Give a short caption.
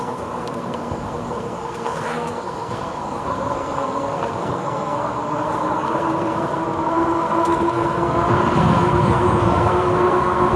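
Rad Power Bikes RadRover 5 e-bike's rear hub motor whining steadily under way, over wind and tyre noise.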